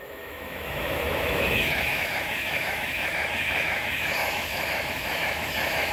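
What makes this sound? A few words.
train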